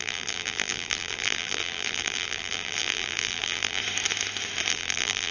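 Stick (shielded metal arc) welding with a rutile-cellulosic E6013 electrode run vertical-down: the arc sizzles steadily with a dense crackle of spatter pops. The coating makes it burn a bit harsh and spattery while the weld pool stays under control.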